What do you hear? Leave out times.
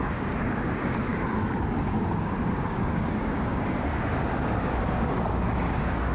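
Steady road traffic noise, with cars passing on a street that swell and fade.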